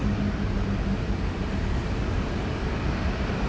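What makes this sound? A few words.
jet engine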